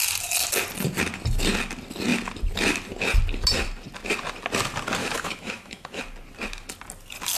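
Biting into a crisp spinach nacho chip with a loud crunch, then chewing it: an irregular run of crackling crunches, with single sharper crunches about three and a half seconds in and near the end.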